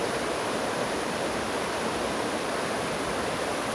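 Steady, even rushing noise of the outdoor background, with no distinct events.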